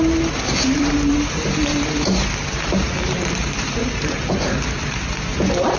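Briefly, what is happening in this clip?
Shrimp fried rice sizzling in a wok as a spatula stirs it.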